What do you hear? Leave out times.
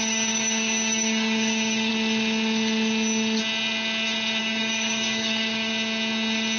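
Makera Carvera Air desktop CNC milling a slot in aluminum plate with a single-flute carbide end mill, its spindle at 12,000 rpm: a steady whine of several tones.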